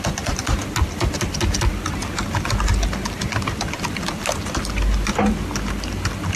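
Keys of a MacBook Pro's built-in keyboard clicking under quick, irregular presses, several a second, growing sparser near the end. The keys are being pressed to test the keyboard, which is not responding.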